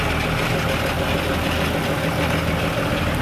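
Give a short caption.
Diesel tractor engines running as several tractors, among them a Massey Ferguson, John Deeres and a Fiat, drive past one after another.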